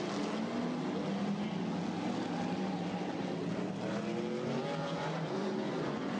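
Several figure-eight race cars' engines running together at racing speed, loud and steady, with overlapping pitches rising and falling as the cars accelerate and lift off.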